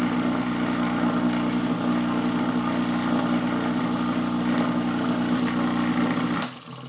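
A 180 W, 127 V washing-machine capacitor motor running at speed with a steady electrical hum, switched off about six and a half seconds in so that the hum cuts off quickly. A few soft knocks follow.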